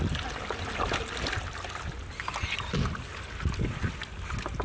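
Raw chicken pieces being mixed by hand in a wet yogurt marinade in a large metal pot: irregular squelching and slapping, with a heavier slap about three seconds in.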